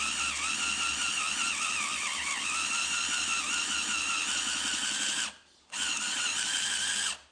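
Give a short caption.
PRIMERO DDR-70AZA cordless drill-driver running a 40 mm Forstner bit into wood with a steady motor whine.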